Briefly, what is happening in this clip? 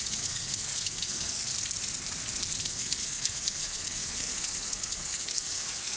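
Heavy rain pouring steadily.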